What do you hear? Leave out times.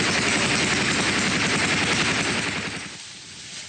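Small engine running hard with a loud, rapid chattering exhaust.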